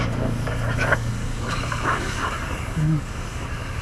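A motor running with a steady low hum and an even pulse, with a few faint clicks and a brief low tone about three seconds in.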